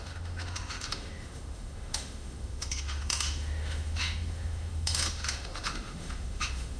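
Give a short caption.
Hand wrench clinking and tapping against a tight bolt and the surrounding metal in a truck's engine bay, scattered irregular metallic clicks as it is repositioned and strained on. The bolt will not break loose. A steady low rumble runs underneath.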